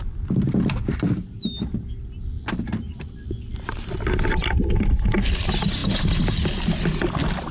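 Irregular knocks and clicks of handled fishing tackle and a small boat's hull, over a steady low rush of wind and water. A louder hissing wash fills the second half.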